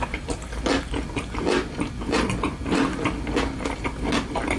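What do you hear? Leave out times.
A person eating close to the microphone: chewing and biting food, with frequent irregular sharp crunches.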